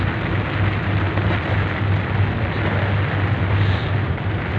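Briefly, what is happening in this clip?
Sandstorm heard from inside a canvas tent: steady wind noise with blown sand pattering against the tent fabric, over a low steady hum.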